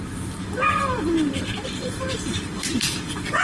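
Samoyed dog making a short vocal call about half a second in that rises and falls in pitch, followed by a few smaller calls. Two sharp clicks come about two and a half seconds in, and a short noisy burst comes near the end.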